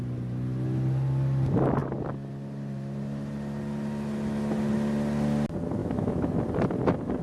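Small boat's outboard motor running at a steady cruising speed, a constant drone, with wind blowing on the microphone. About five and a half seconds in, the drone breaks off abruptly and gusty wind noise takes over.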